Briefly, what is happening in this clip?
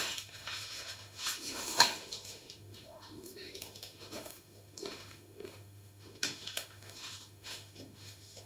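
A person chewing and crunching mouthfuls of crisp snack food, with irregular crunches and a few louder bites.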